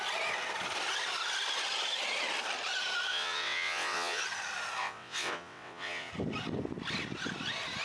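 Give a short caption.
Electric RC truck on a 4S LiPo, its motor whining up and down in pitch with the throttle as it drives over dirt and gravel, with tyre and gravel noise and scattered short thuds from jump landings.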